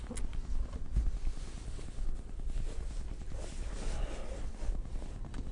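Wind buffeting the microphone, a constant heavy low rumble, with a few handling knocks and rustles as the phone is moved about.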